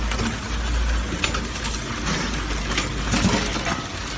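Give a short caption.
Chain-type tongue depressor quality control machine running.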